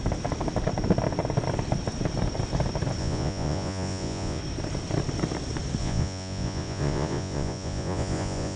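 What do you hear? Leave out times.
Distant fireworks.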